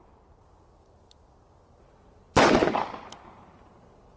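A single shot from a Smith & Wesson 442 J-frame revolver firing a .38 Special full metal jacket round, about two and a half seconds in, its report dying away over about a second.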